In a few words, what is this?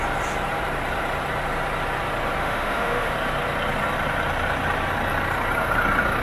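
truck engine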